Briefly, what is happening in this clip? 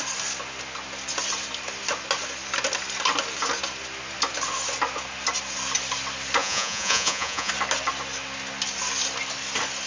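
Metal ladle stirring chicken kare-kare in a stainless steel pot, clinking and scraping against the pot at irregular intervals, over a steady low hum.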